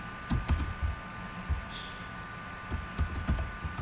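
Computer keyboard keys clicking as text is typed: a few keystrokes in the first second, a pause, then a quicker run of taps in the last second or so.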